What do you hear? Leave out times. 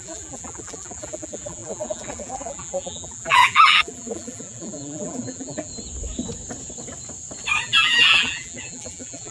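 Backyard chickens clucking softly, broken by several loud calls.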